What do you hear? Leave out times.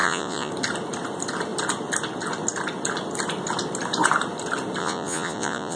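Pomeranian crunching and chewing food, a dense run of small crunches and clicks.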